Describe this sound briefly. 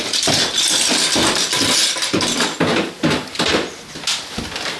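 Footsteps with clothes rustling.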